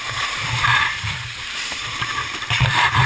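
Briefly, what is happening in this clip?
Wind rumbling and buffeting on a helmet- or body-mounted GoPro Hero HD microphone while skiing downhill, with the hiss of skis sliding over packed snow.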